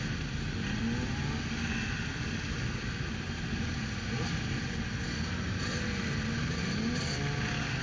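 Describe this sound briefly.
A mass of motorcycle engines running together at low speed, with individual bikes blipping their throttles so engine notes rise and fall here and there over a steady drone.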